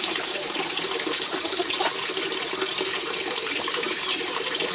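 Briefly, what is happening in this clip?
Farmyard sounds: chickens clucking over a steady high hiss, with many small clicks and rustles.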